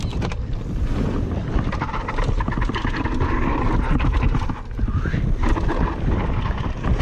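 Wind rushing over the microphone of a cross-country mountain bike going fast down a rough trail, with the bike rattling and knocking over roots and bumps.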